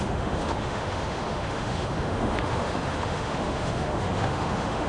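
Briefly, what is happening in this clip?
Steady rushing of water with a low rumble underneath and a few faint clicks.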